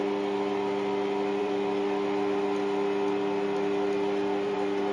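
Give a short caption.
A small horizontal band saw cutting a POM plastic rod, a steady rasping run. After a brief break, a lathe-mill combination's spindle spins up, rising in pitch, and runs steadily with a strong hum, turning the POM stock against a drill chuck in the tailstock.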